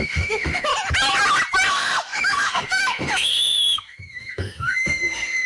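A high-pitched voice screaming and wailing: quick squealing cries that jump in pitch, a harsher shriek about three and a half seconds in, a brief lull, then long held wails near the end.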